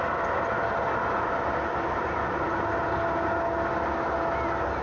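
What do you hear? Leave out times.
Rail maintenance railcar running away along the track, its engine and wheel noise with a steady whine slowly fading. Birds sing over it with repeated short high chirps and quick falling chirps.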